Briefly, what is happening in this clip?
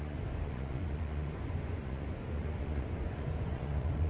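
Low rumble and hum of an MTR Island Line Q-Train standing in the station, growing gradually louder.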